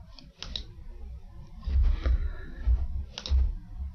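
Two computer mouse clicks, each a quick press and release, one just under a second in and one about three and a half seconds in. Under them are soft low thuds, the loudest about two seconds in.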